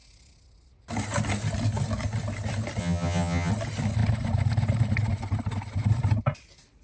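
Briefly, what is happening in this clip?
A wire whisk beating flour into a milk mixture in a stainless steel bowl.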